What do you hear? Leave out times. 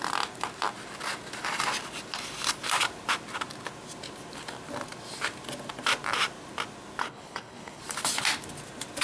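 A sheet of paper being folded by hand: irregular rustles and crackles as a corner is folded over and the crease is pressed flat with the fingers.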